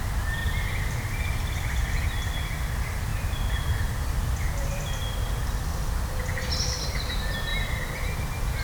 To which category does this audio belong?
Soundscapes > Nature